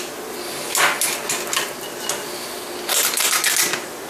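Stainless steel trigger cookie scoop clicking and scraping as it scoops dough and its spring-loaded release sweeps the dough out. A few light clicks come about a second in, and a quick run of clicks comes around three seconds in.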